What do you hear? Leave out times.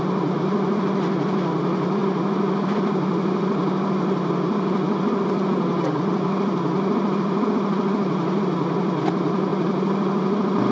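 An engine or motor running steadily at a constant pitch.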